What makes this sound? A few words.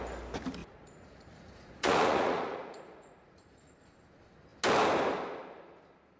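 pistol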